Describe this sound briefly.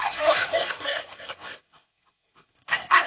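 Congregation laughing at a joke.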